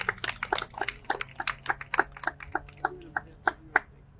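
A small audience clapping sparsely, a few pairs of hands heard as separate claps, about four or five a second, dying out just before four seconds in.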